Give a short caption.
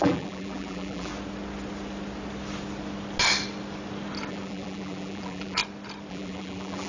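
Pair of strong disc magnets being handled, snapping together with sharp clicks now and then.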